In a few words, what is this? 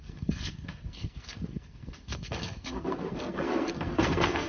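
cargo box handling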